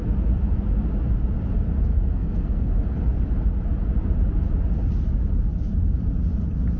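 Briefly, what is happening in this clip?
Steady low rumble inside the cabin of a moving Shinkansen bullet train.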